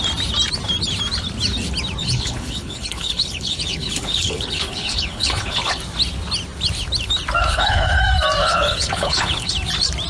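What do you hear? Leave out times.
A group of ducklings peeping constantly in quick, high chirps.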